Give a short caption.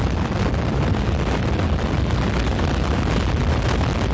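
Loud, steady rush of wind and road noise from a car moving at highway speed, with wind rumbling on the microphone.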